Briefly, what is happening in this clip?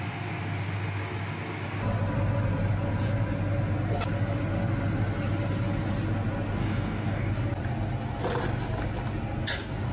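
Steady roar with a low hum from a falafel kitchen's frying station, with hot oil sizzling in a deep wok as falafel fry.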